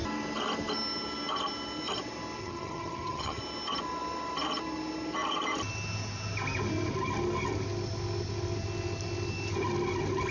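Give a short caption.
ReliaBuild3d RB3 FDM 3D printer printing its first layer.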